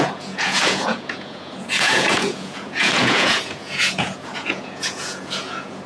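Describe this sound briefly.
Rustling and small knocks of handling close to the microphone.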